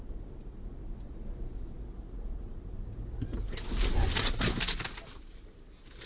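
Car driving, heard from inside the cabin as a steady low engine and road rumble. About three and a half seconds in comes a louder burst of rushing noise with sharp clicks that lasts about a second and a half.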